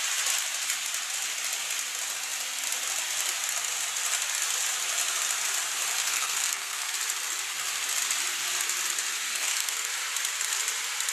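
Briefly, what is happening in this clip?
Model Seibu 30000 series train running on its track: a steady, high-pitched, hissy running noise from its motor and wheels on the rails.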